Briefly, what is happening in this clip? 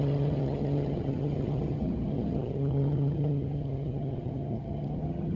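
Ford Escort Mk1 1100's four-cylinder engine heard from inside the cabin, running hard around a track.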